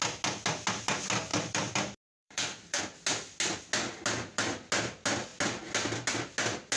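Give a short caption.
Hand hammer beating the rusted steel sill of a 1988 Toyota Corolla.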